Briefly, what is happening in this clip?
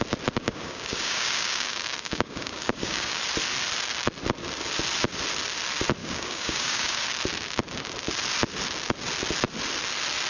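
Aerial fireworks display.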